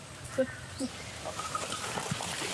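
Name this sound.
dog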